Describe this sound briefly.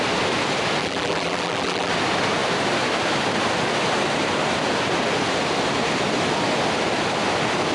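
Steady rushing of flowing water, an even hiss with no breaks.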